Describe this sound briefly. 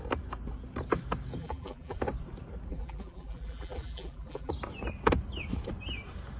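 Plastic wiring-harness connectors being handled and plugged in inside an open car door: scattered small clicks and rustles.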